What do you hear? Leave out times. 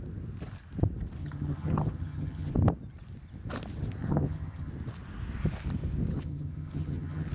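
Footsteps crunching on gravel and dry grass as someone walks, with wind rumbling on a phone microphone.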